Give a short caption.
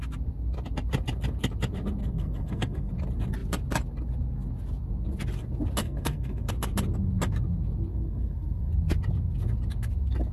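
Scattered sharp clicks and light metallic clinks, some in quick runs, from a ratchet wrench working the bolts of an outboard motor's water pump housing and the bolts being handled as they come off.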